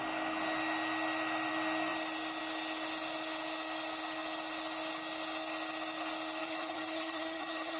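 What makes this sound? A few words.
CNC router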